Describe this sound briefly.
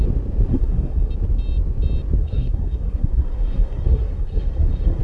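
Airflow buffeting the microphone of a paraglider in flight, a loud low rumble.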